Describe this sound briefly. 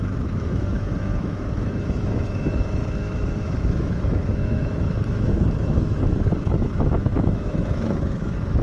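Motor fishing boat running steadily under way, its engine noise mixed with water rushing along the hull and wind on the microphone.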